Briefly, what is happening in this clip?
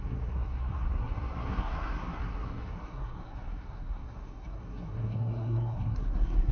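Traffic noise heard from inside a car's cabin.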